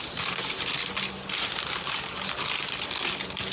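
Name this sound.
crinkling sheet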